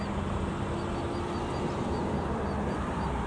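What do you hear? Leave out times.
Steady wind and surf noise on an open beach, with faint, repeated high bird chirps and distant bird calls.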